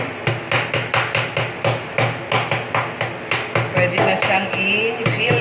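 A fork pounding a butterflied chicken breast through cling wrap on a wooden cutting board, flattening it. The strikes are sharp and evenly paced, about three a second.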